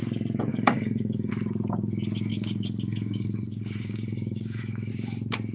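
An engine idling steadily at a low, even pitch, with two sharp clicks, one about half a second in and one near the end.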